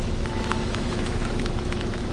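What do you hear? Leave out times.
Street traffic on wet roads: a vehicle engine runs nearby with a steady low rumble and hum.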